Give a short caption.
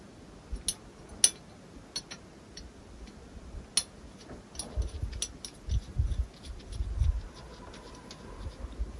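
Sparse light clicks and clinks, irregularly spaced.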